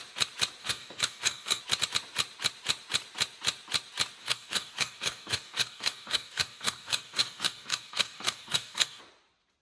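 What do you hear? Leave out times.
Upgraded Tokyo Marui 416 NGRS airsoft electric rifle.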